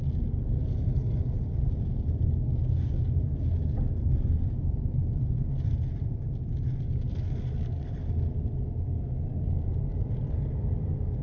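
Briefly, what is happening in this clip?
Steady low rumble of a car driving slowly in town, heard from inside the cabin: engine and tyre road noise.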